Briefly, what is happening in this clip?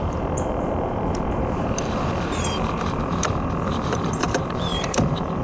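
Open-air ambience on a small fishing boat.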